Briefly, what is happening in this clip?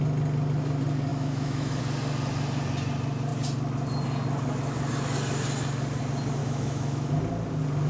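Bus engine running with a steady low drone, heard from inside the bus, an engine with an exhaust leak.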